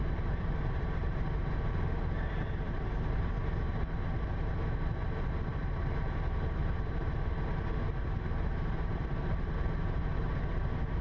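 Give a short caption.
Helicopter cabin noise: steady engine and rotor noise, heard through the airframe.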